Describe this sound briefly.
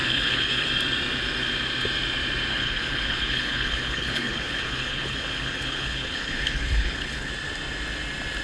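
Steady underwater hiss with a low hum, as picked up by an underwater video camera.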